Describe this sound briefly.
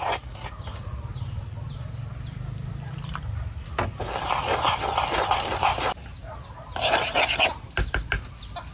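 Chickens clucking, with many short bird chirps throughout.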